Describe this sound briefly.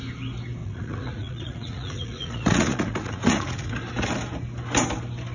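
Light knocks and clatter of a frozen lasagna tray being slid into a solar oven and its metal reflector panels being folded down.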